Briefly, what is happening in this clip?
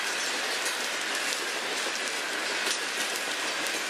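Norfolk Southern coal hopper cars rolling past at close range, a steady rumble of steel wheels on rail with clickety-clack over the joints and a thin steady squeal above it.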